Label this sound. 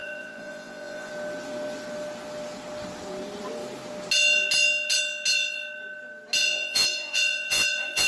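bell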